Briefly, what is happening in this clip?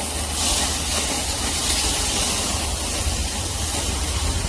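Cubes of meat sizzling on a wire grill over burning charcoal: a steady hiss, with scattered sharp crackles now and then as the pieces are turned.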